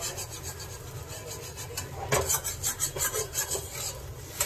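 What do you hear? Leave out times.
Beaten egg frying in hot oil in a steel wok, with a metal spoon and spatula clinking and scraping against the metal as it is stirred and scrambled.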